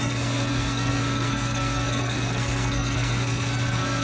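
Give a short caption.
Steady electrical hum with fan noise from a powered-up but idle Haas MDC 500 CNC vertical mill: a low mains hum with several steady overtones over a hiss.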